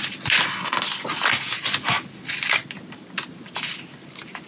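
Pages of a paper sticker book being turned and handled: short paper rustles and light taps, the loudest about half a second and one and a half seconds in.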